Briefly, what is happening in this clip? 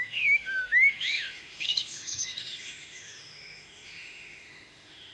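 Songbirds singing.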